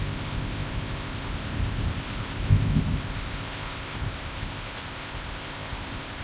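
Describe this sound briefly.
Rolling thunder over steady rain.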